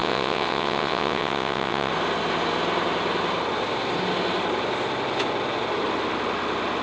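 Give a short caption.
John Deere farm tractor engine running steadily while its front-end loader scoops and dumps hay, the engine note shifting a few times as the loader works.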